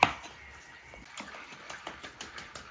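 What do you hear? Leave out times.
Kitchen knocks and clicks.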